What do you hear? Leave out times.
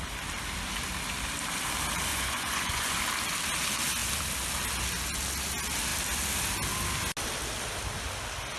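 City street traffic.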